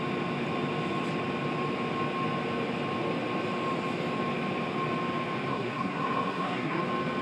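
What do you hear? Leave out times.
Steady mechanical hum and hiss of a large indoor hall's ventilation.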